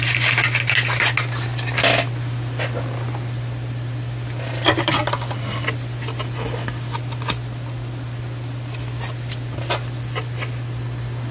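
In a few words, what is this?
plastic packaging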